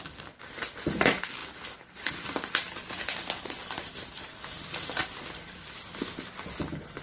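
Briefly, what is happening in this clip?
Black plastic parcel wrapping crinkling and crackling irregularly as hands handle it and slit it open with a utility knife.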